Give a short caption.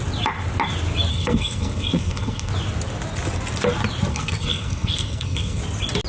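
Large kitchen knife chopping through roasted pork on a thick wooden chopping block.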